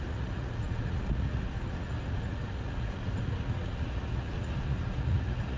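Car driving along, its engine and tyre noise heard from inside the cabin as a steady low hum.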